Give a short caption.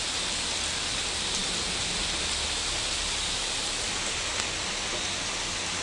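Steady rain falling on grass and open ground, an even hiss.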